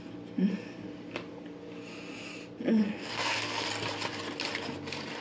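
Paper burger wrapper crinkling and rustling as it is handled, starting about three seconds in after a quiet stretch.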